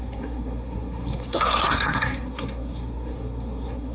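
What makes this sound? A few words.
liquid pouring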